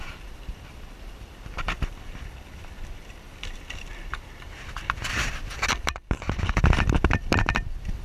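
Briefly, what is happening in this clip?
Wind buffeting the microphone of a camera mounted on a road bicycle while riding, with low road rumble and irregular knocks and rattles.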